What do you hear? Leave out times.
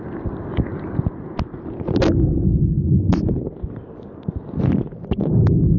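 Breaking surf and foam washing around a phone held at water level, with wind on the microphone.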